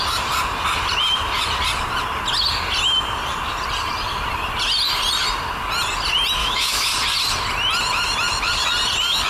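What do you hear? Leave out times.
Birds chirping.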